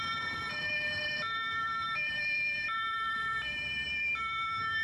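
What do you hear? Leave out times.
Several German two-tone emergency-vehicle sirens (Martinshorn) sound at once, each stepping back and forth between two pitches.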